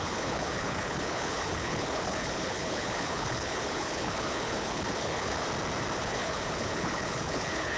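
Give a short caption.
Steady rushing hiss with a faint, even whine through it: the Multiplex Easy Star's brushless electric motor and pusher propeller running under power in flight, mixed with wind noise.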